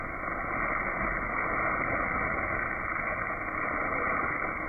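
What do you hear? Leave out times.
Steady, muffled rushing noise of slowed-down outdoor ambience from a slow-motion recording, with no clear individual sounds in it.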